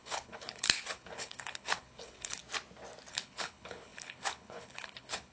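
Clear slime with eyeshadow mixed in being squeezed and kneaded by hand, giving irregular sharp clicks and pops a few times a second.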